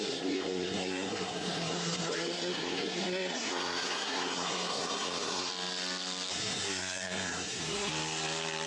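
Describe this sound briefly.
Speedway bike's single-cylinder engine lapping a shale track, loud throughout. Its note rises and falls again and again as the rider shuts off into the bends and opens up out of them.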